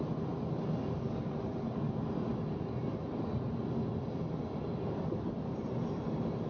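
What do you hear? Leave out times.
Freight train of empty covered grain hoppers rolling past steadily, wheels running on the rails with an even rumble and a low steady hum.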